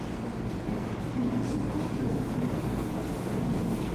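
Steady, noisy din of a live audience, with no words picked out, as laughter carries on.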